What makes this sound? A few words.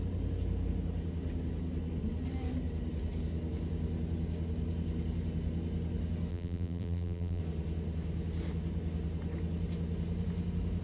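car engine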